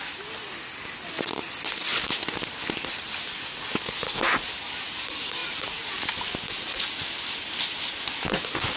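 Irregular crackles and clicks of footsteps and rustling through grass, leaves and twigs on a pond bank, with one louder knock near the end.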